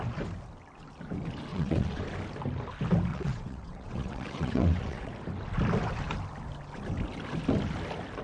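Rowing shell moving under sculling oars: water rushing and splashing along the hull, the sound swelling and easing in a repeating rhythm with the strokes.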